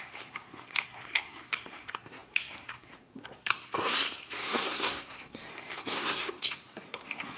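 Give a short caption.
Close-up eating sounds: biting into and chewing braised meat off the bone, a dense run of short wet clicks and smacks of lips and teeth, louder in spells.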